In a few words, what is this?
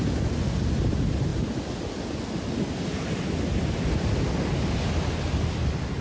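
ocean waves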